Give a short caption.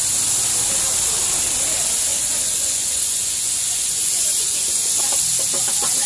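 Hot oil sizzling and bubbling steadily as a large pan of flour-coated chicken pieces deep-fries.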